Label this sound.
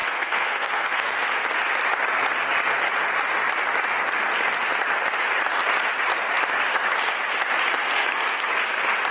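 applause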